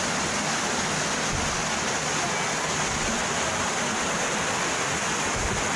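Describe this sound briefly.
Steady rushing of flowing water, an even hiss with no distinct splashes.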